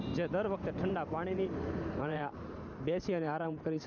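A man talking in short phrases over the steady running of the open vehicle he is riding in.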